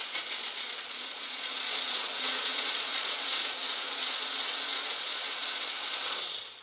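Small electric mixer-grinder running at full speed, grinding chopped raw mango into a paste. It runs steadily, then is switched off about six and a half seconds in and spins down quickly.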